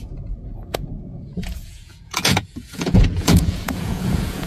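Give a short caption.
Cabin sound of a Hyundai Sonata Hybrid driving slowly.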